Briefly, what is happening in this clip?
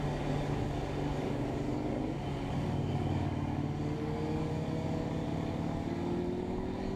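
Motorcycle engine running at road speed, heard from the rider's seat over a steady rush of wind.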